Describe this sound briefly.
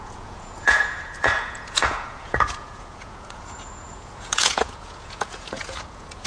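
Knife being batoned through a small log to split it: about seven sharp wooden knocks, irregularly spaced, four of them in quick succession.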